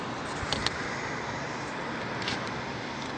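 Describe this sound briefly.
Steady outdoor background hum with a handful of sharp clicks scattered through it.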